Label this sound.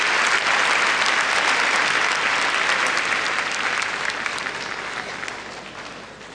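applause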